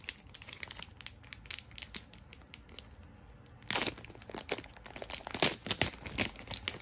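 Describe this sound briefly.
Thin plastic packaging on an instant udon bowl crinkling and tearing as it is opened by hand, with small knocks of the plastic bowl and lid.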